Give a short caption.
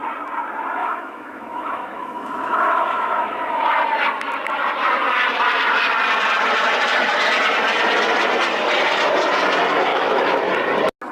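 Red Arrows BAE Hawk T1 jets flying past: the jet noise swells to a loud pass with a sweeping, wavering whoosh.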